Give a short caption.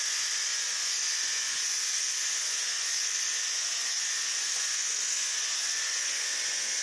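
Electric dog-grooming clippers running steadily as they clip a Yorkshire Terrier's coat, a constant high motor buzz.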